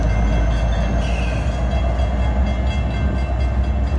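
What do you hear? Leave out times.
Loaded coal hopper cars of a freight train rolling past on the rails in a heavy, steady rumble.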